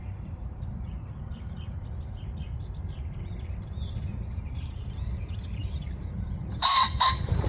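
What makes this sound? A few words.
pheasant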